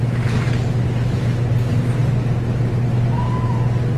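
Handheld whiteboard eraser wiping across a whiteboard, faint brushing strokes over a steady low hum, with a short faint squeak a little past three seconds in.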